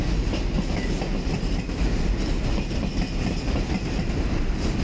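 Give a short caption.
Container freight train passing, a steady loud rumble of the wagons' wheels running on the rails.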